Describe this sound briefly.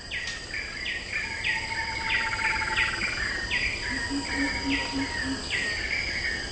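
Tropical forest ambience: a steady high drone of insects.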